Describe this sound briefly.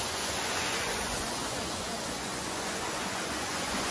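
Stream water rushing over a small rocky cascade, a steady even rush.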